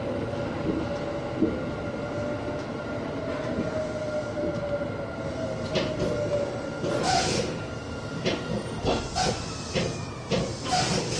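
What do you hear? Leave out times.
Kintetsu electric train running and slowing down, heard from inside the front car: a motor whine falls steadily in pitch as the running noise fades, and the wheels click over rail joints.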